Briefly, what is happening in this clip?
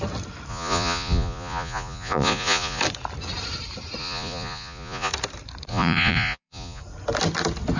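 Steel crowbar prying weathered plywood deck boards up off a steel utility-trailer frame: a series of sharp knocks.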